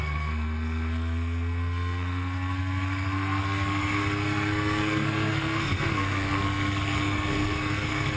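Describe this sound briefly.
Yamaha YZF-R1 superbike's inline-four engine at full throttle under heavy wind rush.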